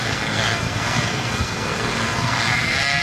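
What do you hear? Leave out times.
Small motor scooters riding together in a group, their engines running with a steady low rumble of wind on the microphone.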